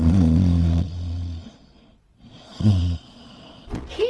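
A person snoring: one long snore, then a shorter one near the end.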